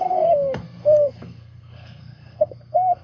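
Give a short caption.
Spotted dove cooing.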